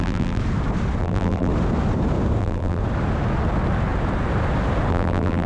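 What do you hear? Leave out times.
Loud, steady rush of freefall wind buffeting the camera's microphone during a skydive.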